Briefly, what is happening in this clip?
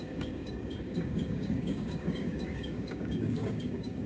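Electric commuter train running along the line, heard from inside the passenger car: a steady rumble of wheels on the rails.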